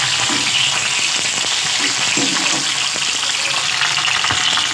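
Pointed gourds sizzling steadily as they fry in oil in an aluminium kadhai, with a few light scrapes and taps of a perforated metal spatula turning them.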